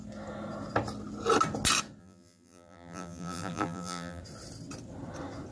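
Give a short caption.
Pliers clicking and clinking against the metal retaining clips of a parking brake cable.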